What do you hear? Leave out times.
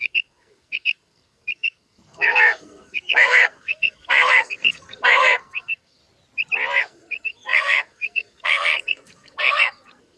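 Common quail calling.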